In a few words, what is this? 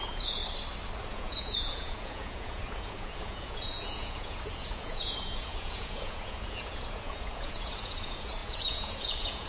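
songbird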